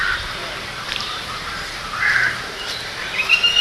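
Crows cawing: two short, hoarse caws about two seconds apart. About three seconds in, a steady high-pitched tone begins and holds.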